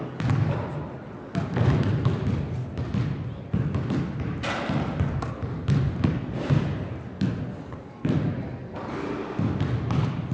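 Basketballs bouncing on a hardwood gym floor, a string of irregular sharp thuds, over steady crowd chatter.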